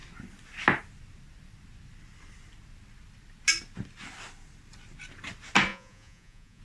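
Small wooden pieces and hand tools being handled and set down on a workbench: a few sharp light knocks and clicks, the loudest about half a second in, near the middle and about five and a half seconds in.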